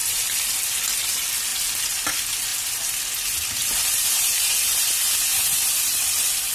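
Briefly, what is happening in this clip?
Onion and dried red chilli paste sizzling in hot ghee in a metal wok, while a spatula scrapes and taps against the pan as it is stirred.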